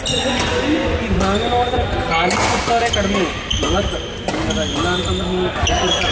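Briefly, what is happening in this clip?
Badminton rackets hitting shuttlecocks in rallies on several courts, many sharp cracks in quick irregular succession, mixed with court shoes squeaking briefly on the wooden floor and footfalls thudding.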